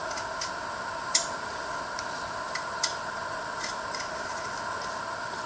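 Potato being peeled by hand with a small paring knife: faint, scattered clicks and scrapes of the blade and the falling peel, with a sharper click about one and a half seconds in and another around three seconds in, over a steady background hum.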